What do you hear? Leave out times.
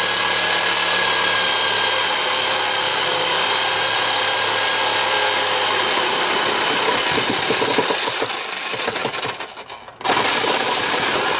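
Corded reciprocating saw cutting through a car's exhaust pipe just ahead of the catalytic converter, running steadily.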